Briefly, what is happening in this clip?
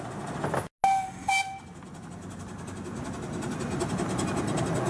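Miniature passenger steam train approaching and passing close by, its wheels clattering over the track as it grows louder.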